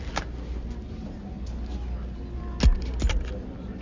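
Film soundtrack with a low steady hum and a few sharp metallic clicks or clinks, the loudest almost three seconds in. Near the end a crowd suddenly breaks into loud shouting and cheering.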